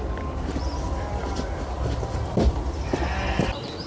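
Two sharp knocks about a second apart, the first the louder, over a steady low rumble.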